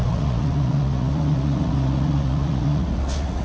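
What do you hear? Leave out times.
In-cab onboard sound of a VW Constellation Copa Truck race truck at speed: its diesel engine running hard, the engine note dropping and picking up again several times, with a high whistle that rises and falls.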